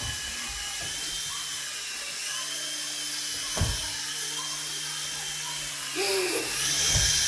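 Century UK Nano CX co-axial micro RC helicopter hovering, its small electric motors and twin rotors giving a steady high whine whose pitch shifts up and down a little. A single sharp knock about three and a half seconds in.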